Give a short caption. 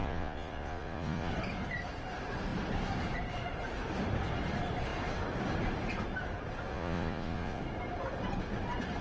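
Freight train of container flat wagons rolling past close by: a steady, loud rumble of wheels on rail with clatter from the passing bogies.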